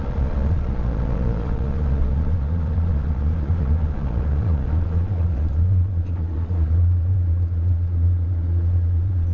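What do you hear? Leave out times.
Porsche 911 SC's air-cooled flat-six running at low revs, heard inside the cabin as a steady low drone while the car rolls slowly.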